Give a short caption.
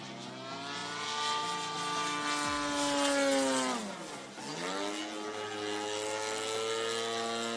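DLE 60cc twin-cylinder petrol engine of a large RC Extra 330, swinging a 23x8 propeller in flight.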